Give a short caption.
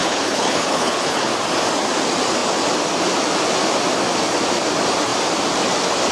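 Fast mountain river running high and brown with floodwater, rushing over rocks and rapids: a loud, steady rush of water.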